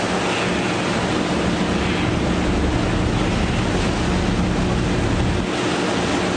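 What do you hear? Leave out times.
Rough open sea churning and splashing.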